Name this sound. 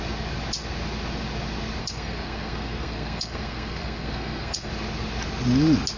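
electric fence charger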